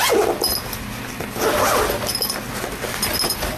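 Zipper of a fabric camera sling bag being pulled open in two strokes, about a second apart, followed by a few light clicks and handling rustles.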